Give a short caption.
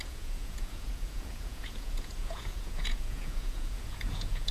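Small water lapping and clicking against a plastic kayak hull and mangrove roots: scattered soft ticks and wet clicks, irregular, over a steady low rumble.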